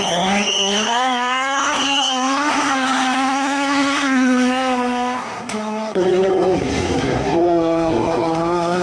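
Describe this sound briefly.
Rally cars driven hard on a wet tarmac stage, one after another. Their engines rev up and fall away through gear changes and lifts off the throttle.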